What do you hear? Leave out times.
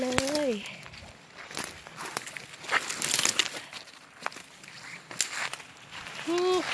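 Footsteps rustling through dry fallen leaves on a forest floor.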